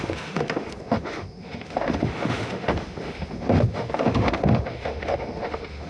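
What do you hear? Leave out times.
Irregular knocks, thumps and clatter of fishing gear being handled against the plastic hull and deck of a fishing kayak.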